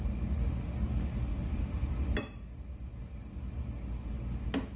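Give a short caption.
Steady low background rumble, with a few sharp clicks and light clinks in the last part.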